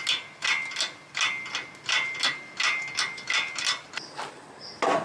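Hydraulic engine hoist being hand-pumped to lift the buggy's rear: a regular metallic clicking about three times a second, which stops about four seconds in. A single louder knock follows about a second later.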